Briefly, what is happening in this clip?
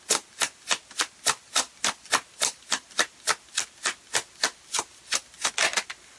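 A deck of tarot cards being shuffled by hand, overhand.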